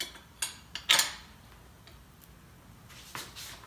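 Light metal clicks and clinks of steel washers being fitted onto the hinge bolts. Several small clicks come in the first second or so, the sharpest about a second in, then a couple more near the end.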